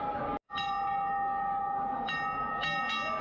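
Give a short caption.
Hindu temple bells being rung again and again, their struck tones ringing on and overlapping over a crowd's murmur.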